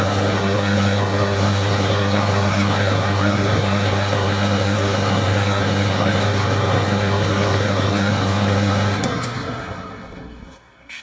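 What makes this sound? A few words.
lathe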